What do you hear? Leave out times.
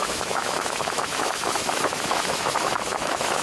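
A wok of red broth with pig leg pieces boiling hard over an open fire: a dense bubbling and popping hiss.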